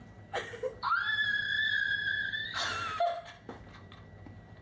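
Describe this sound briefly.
A young woman's high-pitched squeals, whimpers and laughing from the pain as an earring is pushed through her newly pierced ear lobe.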